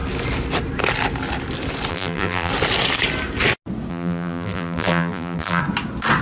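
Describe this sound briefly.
Slime being squeezed and pressed by hand.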